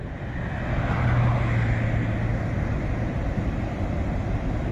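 Steady rush of the flooded wadi's muddy water. A motor vehicle passes about a second in, its engine hum and tyre noise swelling and then fading over a couple of seconds.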